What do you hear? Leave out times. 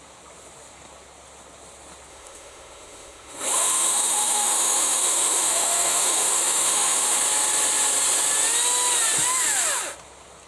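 Makita 36 V (2 × 18 V) brushless battery chainsaw cutting through a hard tea tree log.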